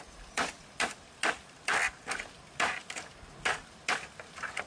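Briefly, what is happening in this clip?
Steady rhythmic chopping with a blade on a wooden block or board.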